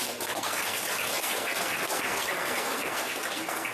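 People applauding, a dense spell of hand-clapping.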